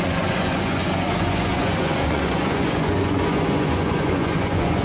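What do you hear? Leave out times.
Passenger train coaches rolling past close by, wheels running on the rails.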